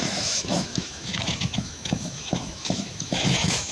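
Pencil drawing on paper: faint scratching with light, irregular ticks and taps as the lead moves across the page.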